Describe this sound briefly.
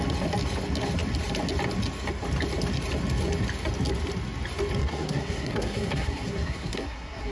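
Drill press running with an end mill cutting into a phenolic carburetor spacer: a steady motor hum under fast, irregular ticking and rattling from the cut.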